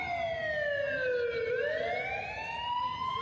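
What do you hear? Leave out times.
Siren wail, loud and pitched.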